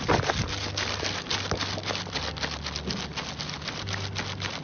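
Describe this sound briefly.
A plastic carrier bag holding mackerel crinkles and rustles as a small animal noses into it, with a crackly run of small clicks and a louder rustle early on. A low hum comes and goes underneath.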